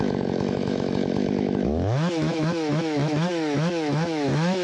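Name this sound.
chainsaw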